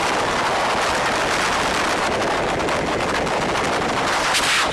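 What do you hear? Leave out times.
Heavy wind rushing over the microphone of an open-cockpit ultralight aircraft in flight, mixed with the engine's noise, surging louder a few times.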